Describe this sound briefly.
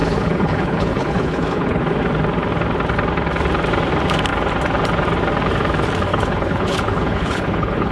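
A helicopter running steadily overhead, its rotor and engine a continuous loud drone, with a few sharp clicks or knocks scattered through it.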